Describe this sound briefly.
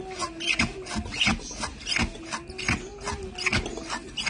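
Hand-pumped portable espresso maker finishing a shot: a dense run of irregular rasping, crackling clicks.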